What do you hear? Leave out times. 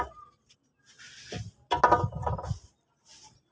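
Scattered light knocks, scrapes and rustles, about a dozen short ones.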